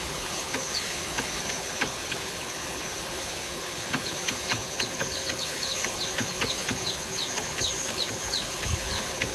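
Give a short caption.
Insect ambience.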